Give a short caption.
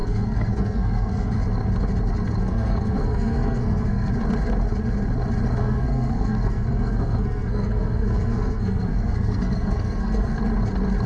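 Jr Sprint car's engine running steadily at low speed, heard from inside the open cockpit, with no revving up or down.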